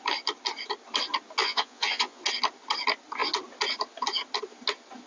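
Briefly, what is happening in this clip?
Screwdriver driving a trigger-guard screw into an air rifle's stock.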